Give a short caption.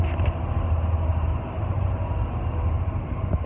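Car ferry's engines running with a steady low rumble, heard from the vehicle deck.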